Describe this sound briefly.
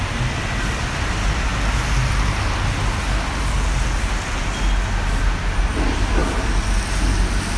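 City street traffic.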